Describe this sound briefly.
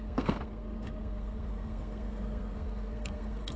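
Bucket truck's engine idling steadily.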